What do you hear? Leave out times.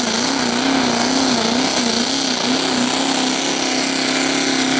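Turbocharged diesel engine of a Chevrolet pickup working flat out pulling a sled.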